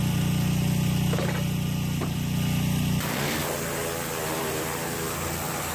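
Gas-engine pressure washer with a 3,000 psi CAT pump running, the engine's steady hum mixed with the hiss of the high-pressure spray. About three seconds in the sound changes: the low engine hum falls away and the spray hiss grows stronger.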